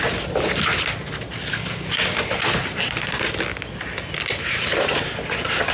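Pages of a hardcover picture book being turned: stiff paper rustling, with a few sharp page snaps.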